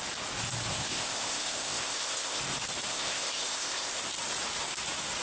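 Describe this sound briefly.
Heavy rain pouring steadily onto a concrete courtyard and rooftops: an even, unbroken hiss.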